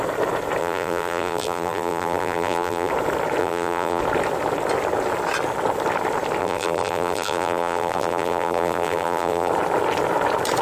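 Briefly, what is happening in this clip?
Large aluminium stockpot of boil up bubbling steadily at a boil on a gas burner, lid off, with metal tongs clinking against the pot from time to time as pork and sausages go in and are stirred.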